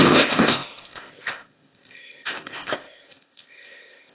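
A £2 coin dropped through the slot of a coin savings tin, landing with a ringing clatter in the first second. A few light clicks and taps follow.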